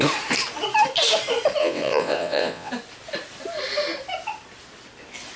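A girl laughing in breathy bursts and giggles for about three seconds, then dying down to quiet.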